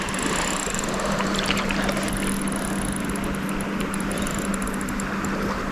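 River water rushing steadily, with a steady low hum and faint rapid high ticks through the first half.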